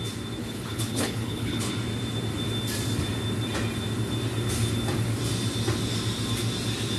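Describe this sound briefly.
Industrial machinery running with a steady low hum and a faint high whine, with scattered clicks and knocks.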